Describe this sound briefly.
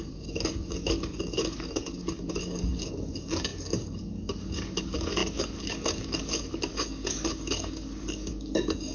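Danish dough whisk stirring thick batter in a bowl: its metal wire scrapes and clinks against the bowl in a continuous irregular run, with a few sharper knocks.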